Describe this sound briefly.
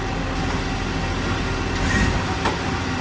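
Steady hum of powered industrial machinery, with a handful of short knocks and clunks spread through.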